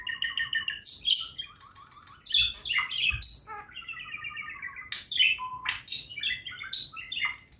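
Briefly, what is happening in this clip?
Budgerigar warbling: an unbroken, chattering warble interspersed with many sharp, high chirps and clicks.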